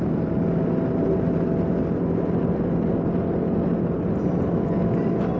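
Kawasaki KLR650's single-cylinder four-stroke engine running at a steady cruising speed, its hum unchanging in pitch under heavy, constant wind rush.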